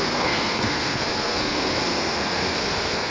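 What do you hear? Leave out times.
A steady, even rushing noise with no rhythm or break.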